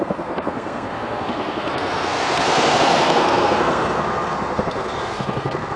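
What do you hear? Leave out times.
Chinook tandem-rotor helicopter flying overhead with a rapid, steady rotor beat.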